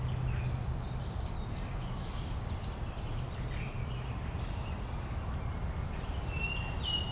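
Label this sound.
bird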